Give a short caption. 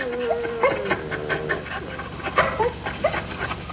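Several kennelled dogs barking and whining over one another in short overlapping calls.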